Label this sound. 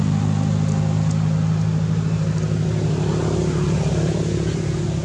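vehicle engine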